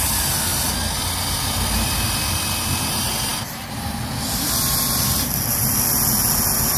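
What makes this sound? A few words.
RC excavator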